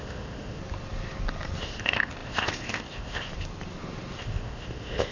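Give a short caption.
A cat nibbling and mouthing a pink rubber grooming brush while being brushed, making scattered small clicks and soft rubbing.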